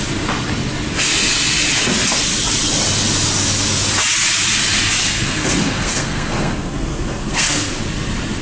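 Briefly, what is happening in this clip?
Industrial rotary-table high-frequency welding and cutting machine cycling.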